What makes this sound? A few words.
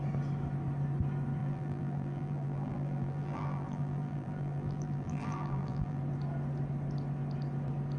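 tissue processor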